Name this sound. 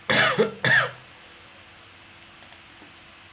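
cough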